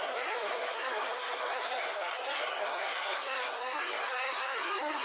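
Concorde's four Rolls-Royce/Snecma Olympus 593 turbojets passing low overhead on landing approach: loud, steady jet engine noise that eases slightly near the end as the aircraft moves away.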